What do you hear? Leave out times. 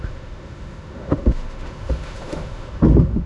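Pieces of cut tree wood being loaded into a plastic sled: a series of dull thumps and knocks.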